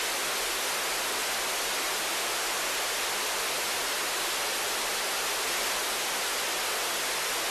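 Steady, even hiss of analog TV static from a dead channel, with a faint low hum underneath: no signal is being received. It cuts off abruptly near the end.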